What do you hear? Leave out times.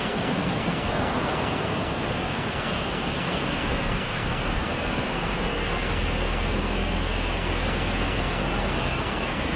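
Steady rushing hiss of high-pressure water spraying in a truck wash bay.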